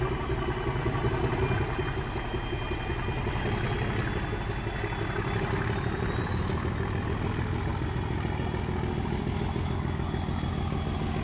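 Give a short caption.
Class 37 diesel-electric locomotive working hard as it draws a passenger train past.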